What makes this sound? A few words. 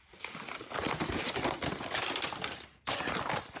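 paper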